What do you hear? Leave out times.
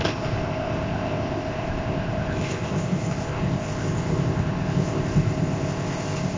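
Tractor engine running steadily at constant speed while pulling a hay rake across the field.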